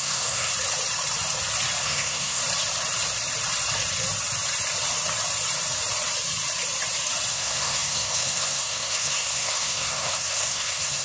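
Kitchen tap running steadily into a stainless steel sink, the stream splashing over a whole raw chicken as it is rinsed and handled under the water.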